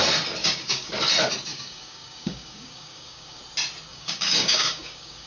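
Washed ceramic plates clattering and clinking as they are stacked into an overhead kitchen cabinet, in several short spells with pauses between.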